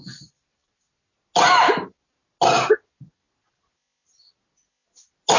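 A woman coughing: three short coughs, the first two about a second apart and the last near the end.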